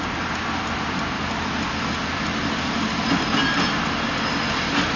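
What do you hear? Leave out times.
Freight train crossing a trestle bridge.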